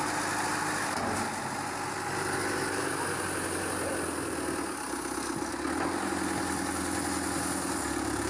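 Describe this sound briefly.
Bulldozer's diesel engine running and working under changing load, its note shifting and growing louder.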